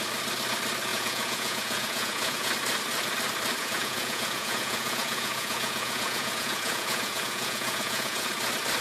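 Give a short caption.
MWfly aircraft engine running on a test bench after assembly, first at high speed.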